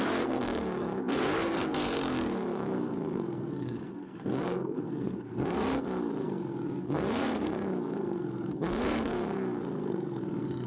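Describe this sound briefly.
2016 Ford Mustang GT's 5.0-litre V8 through an H-pipe exhaust, revved loudly in over a dozen quick blips, each rising and falling back toward idle.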